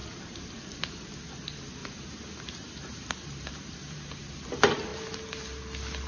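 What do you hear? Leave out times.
Slices of spring bamboo shoot sizzling in hot oil in a wok, with scattered small spits and pops as they are pan-fried until lightly golden to drive out their moisture.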